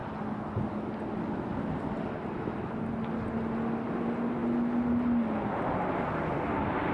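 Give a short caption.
Jet engines of Boeing 737 airliners on final approach with landing gear down: a steady, loud rushing noise.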